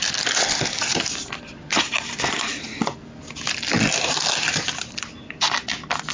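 Baseball trading cards being handled and sorted by hand: card stock sliding, flicking and tapping together in irregular rustles and clicks, with a short pause about three seconds in.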